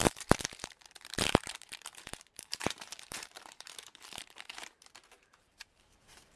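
Foil Yu-Gi-Oh booster pack wrapper being torn open and crinkled by hand. It is loudest and densest in the first couple of seconds, then thins to a few light crackles.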